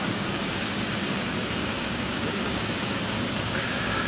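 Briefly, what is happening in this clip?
Steady rush of water pouring through a sluice gate.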